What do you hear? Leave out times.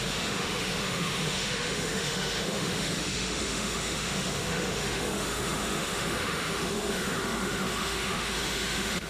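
Compressed-air grit blasting nozzle firing abrasive at a truck's steel chassis and leaf springs, a loud steady hiss as it strips paint and rust.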